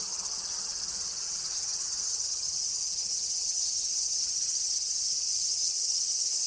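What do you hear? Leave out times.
Loud, steady, high-pitched insect chorus, a continuous shrill hiss without pauses.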